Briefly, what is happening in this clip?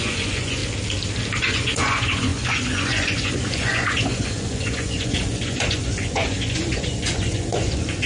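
Freshly fried chicken pakoras crackling and ticking faintly as they cool on paper towels, in scattered irregular clicks, over a steady low hum.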